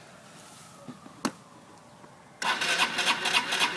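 A click, then the electric starter of a 1985 Honda Elite 150's liquid-cooled single-cylinder engine cranking it over with an even churning pulse about five times a second. The engine does not catch, which the owner puts down to the kill switch.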